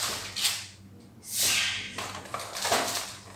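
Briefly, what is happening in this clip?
Grocery packaging and plastic bags being handled and rustled, in irregular bursts of crinkling as items are picked up and moved around.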